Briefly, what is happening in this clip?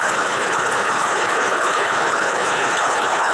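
Steady rain falling, an even hiss with many sharp drop ticks spattering through it.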